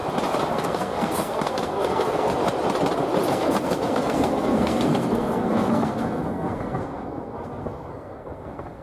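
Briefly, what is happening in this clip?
Diesel-hauled passenger train passing close by. It grows steadily louder as it approaches.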